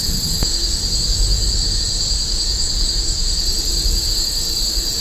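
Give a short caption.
A chorus of insects trilling steadily at two high pitches, with a low rumble underneath.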